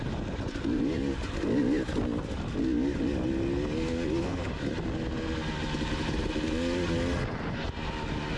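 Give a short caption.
Dirt bike engine being ridden hard on a rough trail, revving up and down over and over as the throttle is opened and chopped, its pitch rising and falling.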